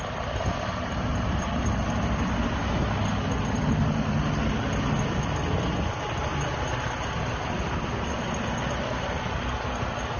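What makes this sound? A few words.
truck engine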